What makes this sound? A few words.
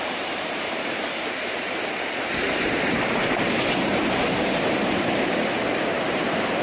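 ocean waves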